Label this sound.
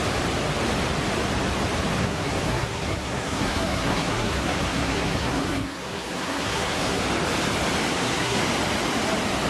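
waterfall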